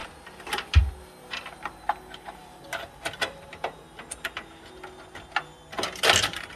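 Hands handling power cables and plastic connectors inside a desktop PC case: irregular clicks and rattles, a dull thump about a second in and a longer, louder clatter just after six seconds.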